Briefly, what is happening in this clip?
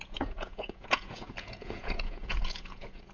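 A person chewing and biting food, with wet mouth smacks and crunching. A few sharper clicks come from a metal fork in a plastic food container.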